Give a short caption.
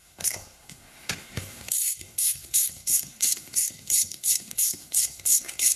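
Ratchet wrench clicking as it drives the four bolts of a cover on a two-stroke dirt bike cylinder. A few separate clicks and knocks come first.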